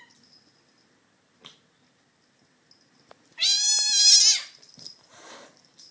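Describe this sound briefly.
Domestic cat calling during a play-fight with another cat.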